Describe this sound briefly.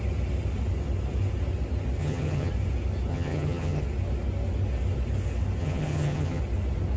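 Inside a moving airport shuttle bus: a steady low engine and road rumble fills the cabin.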